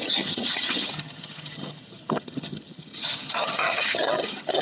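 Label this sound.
spatula on wok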